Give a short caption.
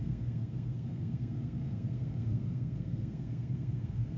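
Cabin noise inside a Boeing 777-200ER on its descent: a steady low rumble of airflow and its Rolls-Royce Trent 892 engines.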